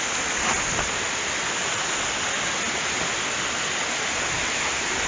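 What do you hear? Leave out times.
Steady rush of a small mountain stream and waterfall running over rocks.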